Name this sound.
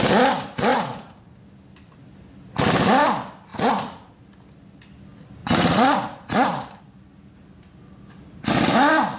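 air wrench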